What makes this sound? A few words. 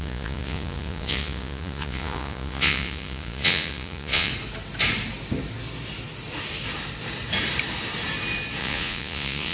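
electrical connector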